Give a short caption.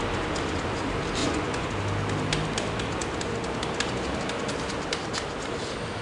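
Scattered small clicks and taps of gloved hands working white powder onto the cracked bell, over a steady background hiss.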